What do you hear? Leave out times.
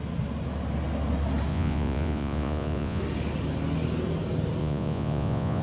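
Low engine rumble with a steady hum, slowly growing louder, with a constant thin high-pitched whine over it.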